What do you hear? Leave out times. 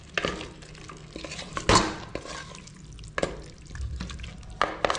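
Wooden spatula stirring chicken pieces in masala inside an aluminium pressure cooker, scraping and knocking against the pot in irregular strokes.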